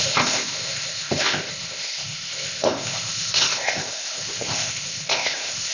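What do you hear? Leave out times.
Baby corn and pork sizzling in a hot wok as a spatula stir-fries them. Sharp, irregular clicks and scrapes of the spatula against the wok sound over a steady sizzle.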